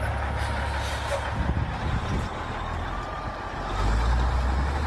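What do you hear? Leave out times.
Heavy diesel dump trucks driving past close by, the engine note swelling as each one nears, with air brakes hissing. The close truck runs a Detroit Diesel 8V92, a two-stroke V8.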